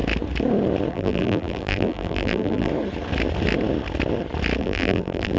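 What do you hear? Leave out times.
Alpine skis running fast over packed snow on a groomed piste.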